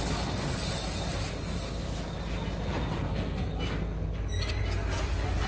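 Metal lathe running steadily with an aluminium fan cover disc spinning on it, a rubbing hiss over the motor hum, and a few light clicks near the end.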